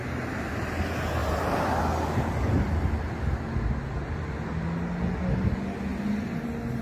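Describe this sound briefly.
Distant artillery shelling.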